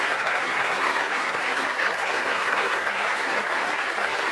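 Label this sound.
audience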